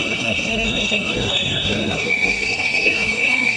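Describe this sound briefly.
Steel train wheels squealing against the rails as the wagons roll past: a sustained high-pitched screech of several tones that waver slowly in pitch, over the steady low rumble of the moving train.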